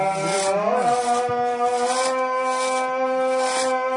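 Two-man crosscut saw rasping back and forth through a tree trunk, about two strokes a second. From about a second in, a long, steady cow's moo sounds over the sawing.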